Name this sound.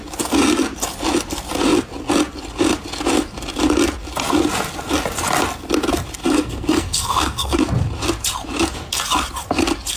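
ice chewing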